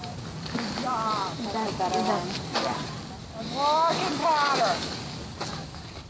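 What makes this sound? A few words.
voice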